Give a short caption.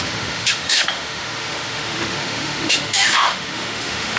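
A wooden pestle knocking and a metal spoon clinking and scraping in a clay mortar as green papaya salad is pounded and tossed.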